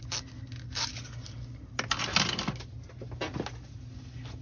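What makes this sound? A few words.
handling noise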